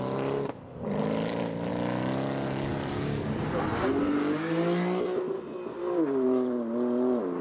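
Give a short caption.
Several supercar engines in turn, revving hard and accelerating. The engine note climbs and drops back again and again as each car pulls away and shifts.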